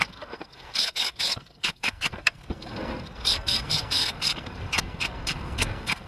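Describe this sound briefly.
Irregular knocks, clatters and scrapes of particleboard cabinet panels being handled and fastened together, with a cordless drill at times.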